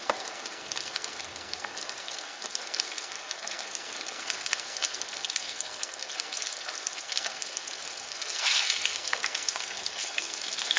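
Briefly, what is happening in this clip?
Spring rolls deep-frying in hot oil in a wok.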